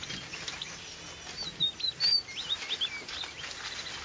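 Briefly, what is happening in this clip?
Red avadavats (strawberry finches) calling: a few short, high single chirps.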